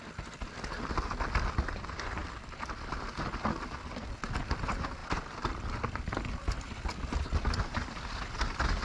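Mountain bike riding down a rough natural singletrail: tyres crunching over dirt and stones, and the bike clattering and rattling over bumps in a dense run of knocks. Wind rumbles on the helmet-camera microphone.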